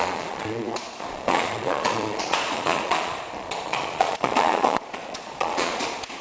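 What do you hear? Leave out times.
Irregular sharp slaps and smacks of forearms and open hands striking each other in karate partner blocking drills, with the rustle of gi cloth and voices in the background.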